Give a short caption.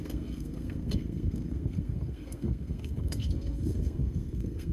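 Eating sounds close to the microphone: chewing and mouth noises with scattered light clinks of fingers and a spoon against china plates, over a steady low rumble.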